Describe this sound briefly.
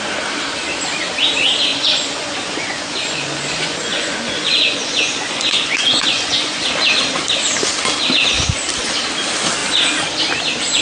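Forest ambience.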